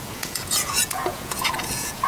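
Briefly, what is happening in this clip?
Metal spoon clinking and scraping in a metal camping pot while soup is eaten.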